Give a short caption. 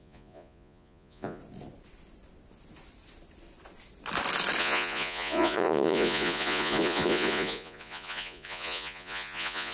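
Plastic piping bag full of filling crinkling and rustling as it is handled and its top is twisted shut.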